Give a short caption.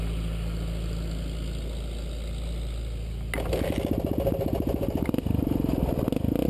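Suzuki DR-Z125L dirt bike's small four-stroke single-cylinder engine idling steadily.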